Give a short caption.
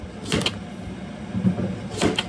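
Kitchen knife slicing a cucumber into rounds, each stroke ending in a sharp knock on the cutting board.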